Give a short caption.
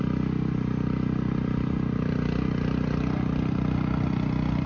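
MachPro MP-S300 tracked mini skid steer loader's engine running as the machine is driven and its bucket raised.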